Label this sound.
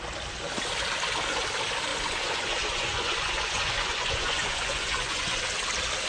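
pouring water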